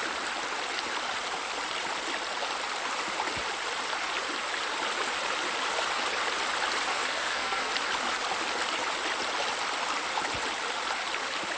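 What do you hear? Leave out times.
Steady rush of running water, as from fountain spillways.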